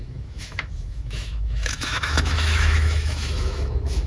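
Paper rustling as a page of a colouring book is turned and smoothed down by hand, with a sharp click as the page is lifted at the start.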